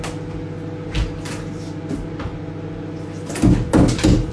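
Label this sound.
hammer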